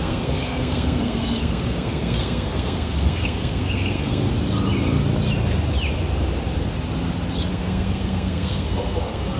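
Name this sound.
bird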